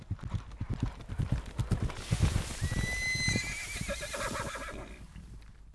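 Horse galloping, rapid hoofbeats throughout, with a horse neighing from about three seconds in.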